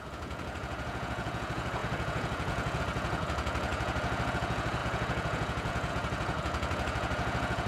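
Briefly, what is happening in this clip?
Engine of a river passenger launch running steadily, heard from inside the cabin, with water noise.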